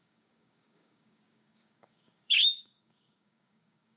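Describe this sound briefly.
Budgerigar chirping really loudly.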